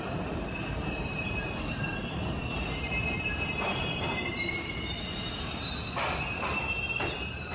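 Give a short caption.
New York City Subway R160 trains running through the station: a steady rumble of steel wheels on rail, with repeated clicks as the wheels cross rail joints.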